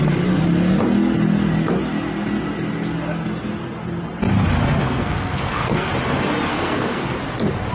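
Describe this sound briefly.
A large knife chopping through rosy snapper into steaks on a wooden chopping block.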